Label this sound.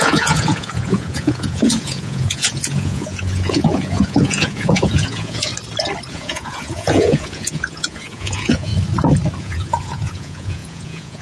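water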